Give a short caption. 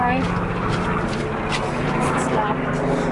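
A steady low mechanical drone, like an engine or motor running without change in pitch, with a faint voice in the background.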